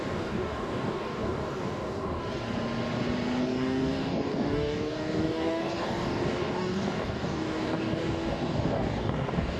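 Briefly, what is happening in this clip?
Motorcycle engine pulling through the gears on the move, its pitch rising in several runs, under a heavy rush of wind noise.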